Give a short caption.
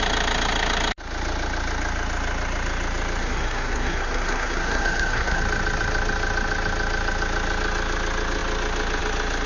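Ford Transit Mk6 2.4 Duratorq diesel engine running with timing chain noise. The chain is worn and due for replacement.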